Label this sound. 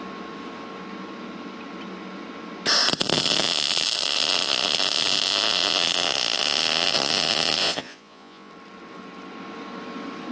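welder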